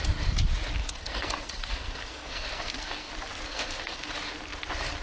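Mountain bike ridden fast over rough dirt singletrack: knobby tyres rolling on dirt and the bike rattling and clicking over bumps, with wind buffeting the camera microphone, heaviest in the first second.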